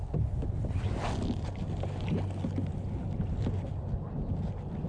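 Wind rumbling steadily on the microphone in a small plastic fishing kayak, with a handful of short knocks and taps as the line and a hooked catfish are handled at the kayak's side.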